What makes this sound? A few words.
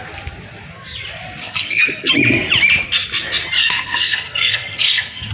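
birds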